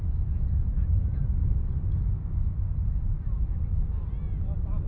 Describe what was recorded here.
Riverside Park, The distant sound of aircraft taking off, Holiday, Sunny mild weather, Please turn up the volume, Binaural recordings, Zoom H4n+ Soundman OKM II